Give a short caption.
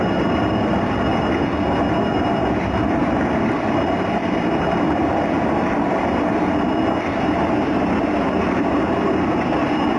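JZC350 drum concrete mixer running: a steady, loud mechanical noise with a thin high whine held over it.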